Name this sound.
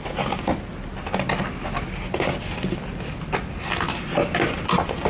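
paper punch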